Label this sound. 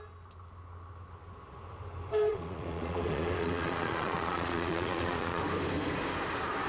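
train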